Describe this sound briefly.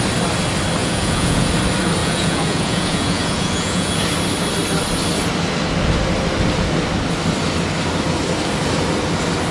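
Panama Canal lock towing locomotives (mules) running on their track beside a ship in the lock: a steady rumble with a low hum.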